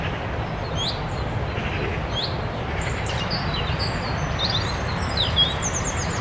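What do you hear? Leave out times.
Small songbirds chirping in woodland over a steady background hiss.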